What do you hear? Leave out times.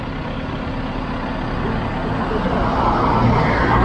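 Steady city road traffic with vehicle engines running, heard from the pavement beside the street.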